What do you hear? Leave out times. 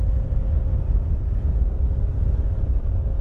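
Motorcycle ride heard on board: heavy wind rumble on the microphone over a BMW S1000 XR's inline-four engine running at a steady cruise, its note holding even.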